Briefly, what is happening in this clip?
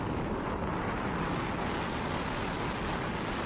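Steady road and wind noise of a vehicle driving along.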